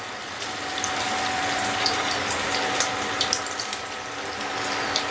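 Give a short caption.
Mutton chops in a thick spiced gram-flour batter sizzling as they deep-fry in hot oil in a kadhai, a steady hiss dotted with many small pops and crackles. A faint steady hum runs underneath.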